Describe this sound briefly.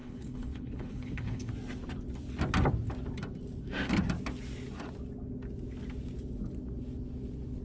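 Electric trolling motor humming steadily while the boat trolls.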